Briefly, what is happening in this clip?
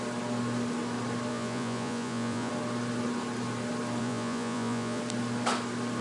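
Alaska 52-inch ceiling fan (model AC-4152) running, its large spinner motor giving a faint, steady hum with a slight regular pulse.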